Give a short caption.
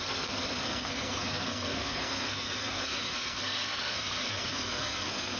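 Chinese cabbage sizzling in a hot wok as it is stir-fried, a steady hiss.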